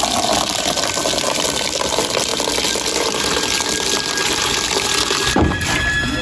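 Water running from an outdoor tap into a plastic bucket, a steady splashing stream. A little before the end the sound changes, with a brief knock.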